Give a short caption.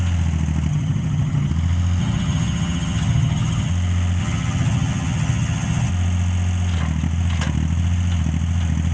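Crawler-mounted guardrail post driver: its engine runs steadily.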